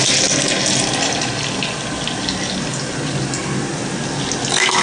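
Milk being poured from a steel cup into a plastic blender jar, a faint steady trickle. A short sharp knock sounds at the start and another near the end.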